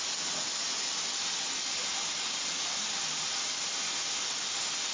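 A steady, even hiss that stops abruptly near the end.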